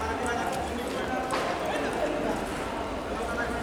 This recording is one of a series of recording mapping the changing soundscape of Saint-Denis (Recorded with the internal microphones of a Tascam DR-40).